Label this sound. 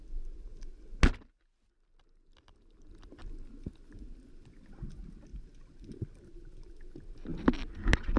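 speargun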